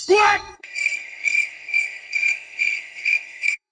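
Cricket chirping in a steady high-pitched rhythm of about two chirps a second, cutting off abruptly shortly before the end. It is preceded in the first second by a short, louder squeal that glides in pitch.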